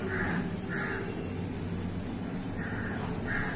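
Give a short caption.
A crow cawing: about six short caws in runs, over a faint steady background.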